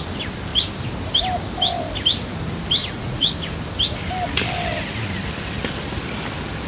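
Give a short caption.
Birds calling.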